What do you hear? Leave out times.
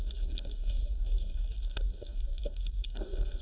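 Underwater ambience: a steady low rumble of moving water with many scattered small clicks.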